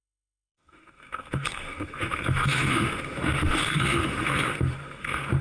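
Sea kayak being paddled through choppy water: after about a second of silence, paddle blades splash and water sloshes and slaps around the hull in irregular surges.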